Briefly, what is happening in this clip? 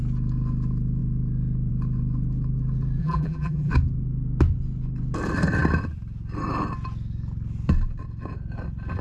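Rock scraping and crunching over a steady tractor engine running nearby.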